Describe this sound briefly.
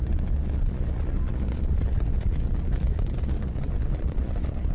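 The Saturn V's five F-1 first-stage engines during liftoff and climb: a loud, continuous rumble, heaviest in the low end, with no let-up.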